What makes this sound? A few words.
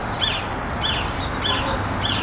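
hawk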